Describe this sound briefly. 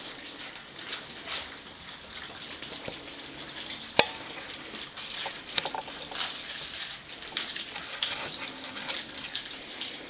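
A litter of four-week-old Gordon setter puppies lapping and smacking at their food together, a dense, continuous wet crackle.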